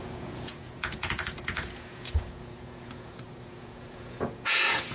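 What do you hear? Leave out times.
Typing on a computer keyboard: scattered keystrokes in short bursts with pauses between them, over a faint steady hum.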